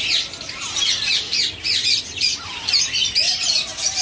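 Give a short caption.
Alexandrine parakeet chicks chirping without a break while being hand-fed: a dense stream of short high calls, with now and then a lower, sliding squeak.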